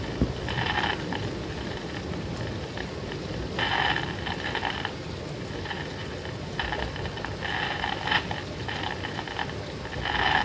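A radio's speaker crackling with bursts of static, about five times, each lasting up to a second: radio noise picked up from lightning discharges. Steady rain underneath.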